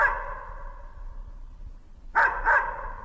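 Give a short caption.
Dogs barking in play.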